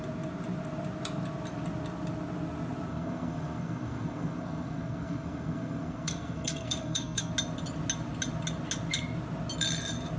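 Steady hum of kitchen fans. From about five and a half seconds in, a quick run of light clinks as a utensil knocks against the cup of beaten eggs being emptied into the omelette pan.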